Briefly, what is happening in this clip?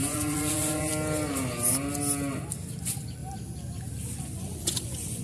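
A cow mooing.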